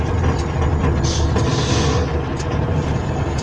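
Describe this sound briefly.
Heavy vehicle's engine running steadily at low speed in slow downhill traffic, heard from inside the cab.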